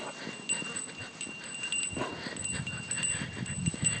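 Dog's metal collar tags jingling in short, irregular bursts as the dog moves about, with soft low rustling from about halfway on.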